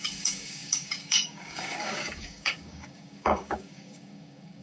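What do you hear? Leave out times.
Metal spoon scraping diced chicken out of a small glass bowl into a plastic mixing bowl: a string of sharp, irregular clinks of spoon on glass.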